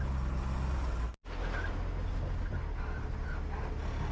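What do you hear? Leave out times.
A heavily loaded truck's diesel engine drones deep and steady as the truck crawls over a rough dirt mountain track, heard from inside the cab.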